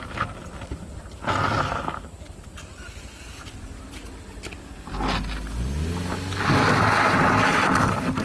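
A vehicle engine revving on a rough dirt road. A short rush of noise comes about a second in. Around four and a half seconds in, an engine revs up with rising pitch and swells into a loud stretch of engine and road noise over the last two seconds.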